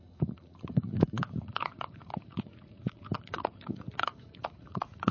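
A Weimaraner–Labrador mix dog chewing a bone close to the microphone: irregular crunches and gnawing clicks, several a second.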